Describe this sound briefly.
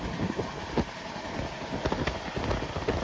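Train noise: a steady rumble and hiss with many small, irregular clicks and rattles.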